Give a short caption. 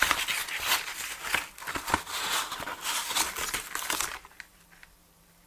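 Brown paper bag crinkling and rustling as it is handled and opened, full of small sharp crackles.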